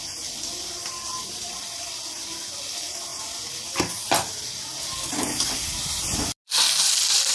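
Low kitchen background with two light knocks a little past halfway, then, after a brief dropout, sliced onion and capsicum sizzling in oil in a wok as they are stirred with a spatula, loud from about six and a half seconds in.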